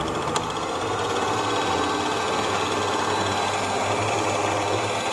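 Electric stand mixer running steadily, its twin beaters whisking egg whites, with one brief click under half a second in.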